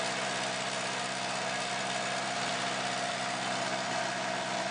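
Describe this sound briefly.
Gas-powered four-cylinder engine of a Target Pro 35 II walk-behind concrete saw running steadily at one constant speed.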